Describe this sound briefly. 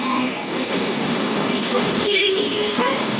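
Jammed road traffic: vehicle engines running in a steady din.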